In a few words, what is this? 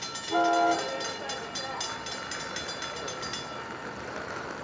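train horn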